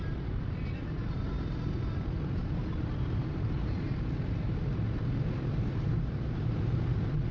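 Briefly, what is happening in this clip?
Steady road and engine noise heard from inside a car cruising at highway speed, a constant low rumble with no change in pace.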